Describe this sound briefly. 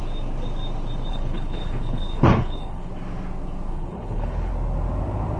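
Scania Omnidekka double-decker bus heard from inside the saloon.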